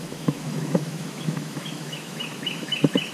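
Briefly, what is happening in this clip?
Running stream water with scattered clicks and knocks from handling a spinning rod and reel.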